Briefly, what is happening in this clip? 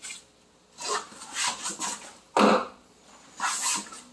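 Clips on a BMW 750Li's plastic air filter housing being undone by hand.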